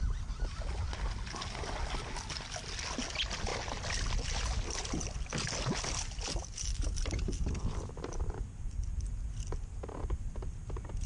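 Wind rumbling on the microphone, with a spell of splashing and sharp clattering clicks in the middle as a hooked striped bass thrashes while it is lifted from the water beside a plastic kayak; fewer, scattered clicks follow.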